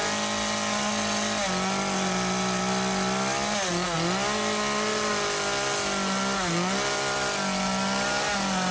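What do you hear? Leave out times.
Chainsaw carving wood, its engine running at high revs.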